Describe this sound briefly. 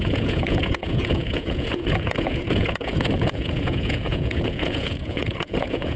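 Mountain bike riding down a rocky dirt trail: tyres rolling and crunching over gravel and stones, with a steady rush of noise and frequent sharp knocks and rattles from the bike.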